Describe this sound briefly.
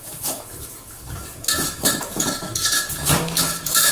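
Dog eating dry food from a stainless steel bowl: bursts of clattering as the food and its muzzle knock against the metal bowl, which rings briefly, with quieter stretches between.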